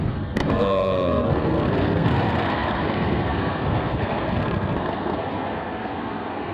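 Dynamite blasting in a rock quarry: a sudden loud blast at the start and a second sharp report about half a second later, followed by a long, loud rumble of the explosions and tumbling rock that slowly weakens and cuts off suddenly.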